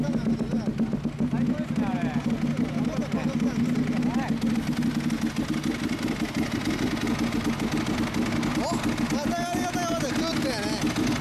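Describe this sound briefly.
Motorcycle engine idling.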